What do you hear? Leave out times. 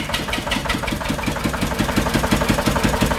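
Vintage vertical stationary engine starting up.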